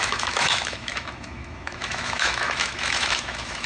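Plastic wrapping around a toy cap gun crinkling and rustling as hands pull it open, in uneven spurts with louder crackles a little under a second in and about two and a half seconds in.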